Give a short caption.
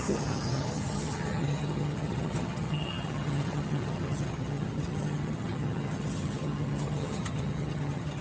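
Thin clear plastic wrapping rustling and crinkling as it is pulled off a new kids' bicycle and its wheel. Road traffic rumbles underneath.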